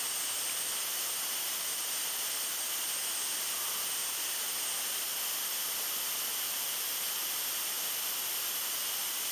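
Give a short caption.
Steady hiss of quiet outdoor ambience with faint, unchanging high-pitched bands and no distinct events.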